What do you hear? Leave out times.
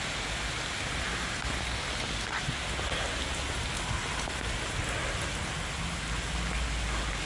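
Heavy rain falling, with many scattered sharp drip ticks and a few louder splats, and a low rumble now and then.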